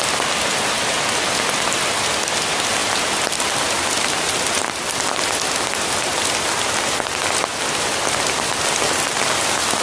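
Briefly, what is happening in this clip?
Steady rain falling through woodland onto leaves: a constant hiss with many scattered sharp drip ticks of drops hitting foliage.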